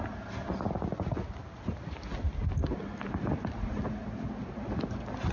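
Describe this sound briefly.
Footsteps in fresh snow: an uneven run of short crunches as someone walks.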